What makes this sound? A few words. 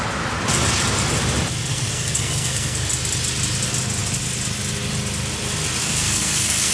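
lawn mower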